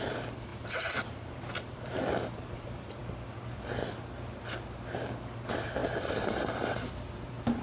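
A person slurping up broth-soaked noodles from a bowl in a series of short, sharp slurps and breaths, the loudest about half a second in and a longer run of slurping around six to seven seconds. Near the end comes a heavier, dull knock.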